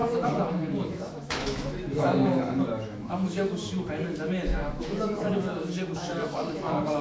berlin, urban hospital - waiting room
urban hospital, emergency unit, waiting room
Berlin, Germany, January 2010